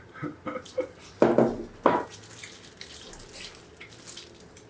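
Close-miked eating sounds: a mouthful of spicy mixed noodles (bibim-myeon) slurped and chewed, with wet smacking and clicking mouth noises. The loudest slurps come between about one and a half and two seconds in.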